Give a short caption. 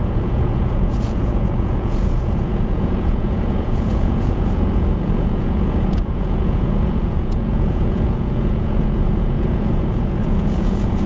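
Steady low rumble of a car on the move, road and engine noise, with faint light ticks now and then.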